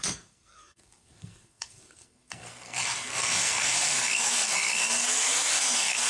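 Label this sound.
electric drill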